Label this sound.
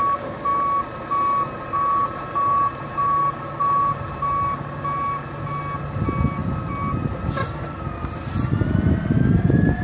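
garbage truck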